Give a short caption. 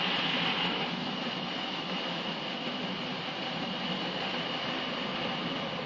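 Band sawmill running and cutting through a large log: a steady machine hum with the hiss of the blade in the wood.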